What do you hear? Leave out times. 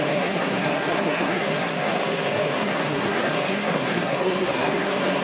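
Copper wire drawing machine running, its control board just repaired: a steady, even mechanical whir with a few faint steady hums at different pitches mixed in.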